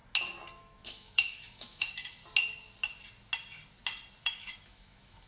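A metal spoon clinking against a ceramic plate about ten times, sharp ringing taps, as chopped shallots are knocked off the plate into a wok.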